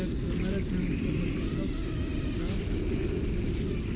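Wind rushing over the camera microphone in flight, a loud, steady low rumble, with voices faintly audible under it.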